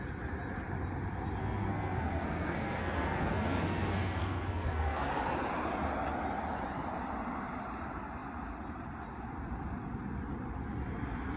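A motor's low steady hum under a rush of noise, swelling to its loudest about three seconds in; the hum stops about five seconds in and the noise eases.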